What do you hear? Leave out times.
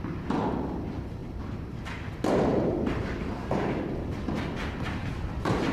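Tennis ball struck by racquets in a rally, each hit a sharp pop with a short echo from the indoor hall.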